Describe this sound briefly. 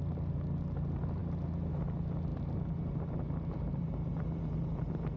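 Motorcycle cruising at a steady speed on a highway: a constant, unchanging engine drone with wind and road rumble on the bike-mounted microphone.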